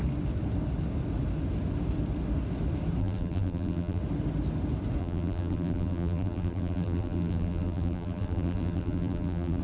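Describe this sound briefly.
Steady low rumble of jet engines and rushing air heard inside the cabin of a Boeing 737 airliner descending on final approach with its flaps extended.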